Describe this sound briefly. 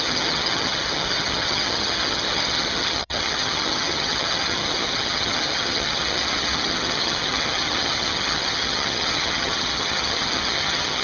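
Steady rush of a mountain stream pouring over small waterfalls and cascades.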